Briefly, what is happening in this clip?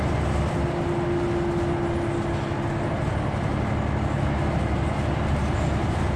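New Flyer XD40 Xcelsior diesel city bus running, a steady low drone.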